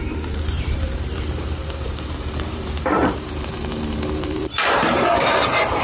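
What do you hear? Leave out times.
Steak and melting provolone sizzling quietly on a steel flat-top griddle.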